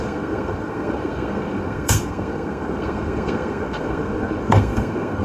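Diagonal cutters snipping the excess legs off newly fitted replacement capacitors on a motherboard: two sharp snips about two and a half seconds apart.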